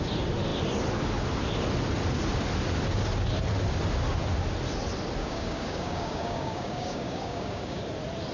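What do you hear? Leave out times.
Strong desert wind blowing steadily.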